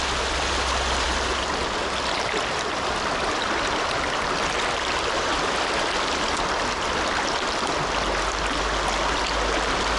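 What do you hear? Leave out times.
Mountain stream rushing over rocks in a choppy riffle, a steady, even water noise.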